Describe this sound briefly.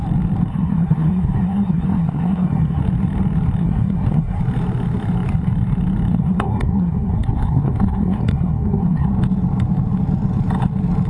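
Steady low rumble of wind and road noise on a bike-mounted action camera's microphone while cycling along a paved street.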